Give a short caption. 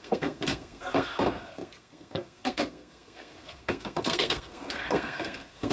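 Thin, flimsy shower stall wall panels being handled and fitted together: irregular knocks, clicks and flexing rattles as the panels bump each other and the frame.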